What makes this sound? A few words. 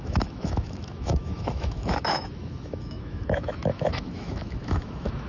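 pry tool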